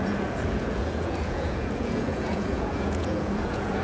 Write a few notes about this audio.
1st may soundwalk with udo noll, the city, the country & me: may 1, 2011